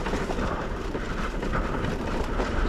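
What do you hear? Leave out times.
Mountain bike rolling along a dry dirt singletrack: tyre noise over dirt and loose stones with the bike rattling over bumps, and a steady rumble of wind on the camera mic.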